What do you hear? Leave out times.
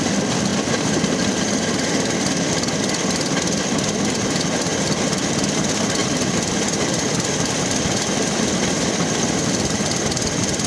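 Rail track car (jigger) running along the rails at a steady pace: the steady noise of its engine mixed with its wheels rolling on the track.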